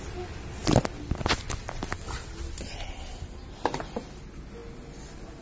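Handling noise from the phone and a clear plastic cover being moved: a quick run of sharp knocks and clicks about half a second in, the loudest, and a few more around three and a half seconds in, over a steady low background rumble.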